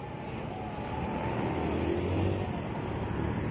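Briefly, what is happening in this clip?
Scania K360 coach's diesel engine running close by, mixed with steady road-traffic noise.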